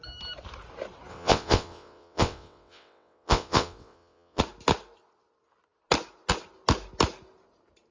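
Shot timer start beep, then a pistol fired about eleven times, mostly in quick pairs, across a competition stage.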